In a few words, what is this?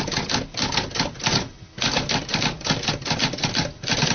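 typewriter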